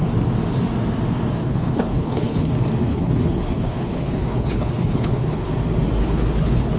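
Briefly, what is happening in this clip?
Car driving.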